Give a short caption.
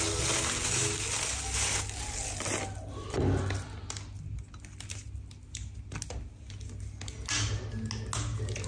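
Thin plastic wrapping crinkling as a small black bottle pour spout is unwrapped.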